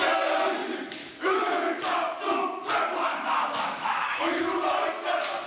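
A group of men performing a haka, shouting the chant in unison in short, forceful bursts, punctuated by sharp hits.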